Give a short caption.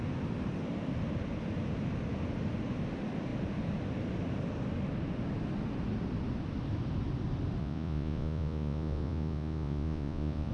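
Loud, steady rush of white water pouring through a concrete dam's spillway gates and tumbling over the rocks of a waterfall.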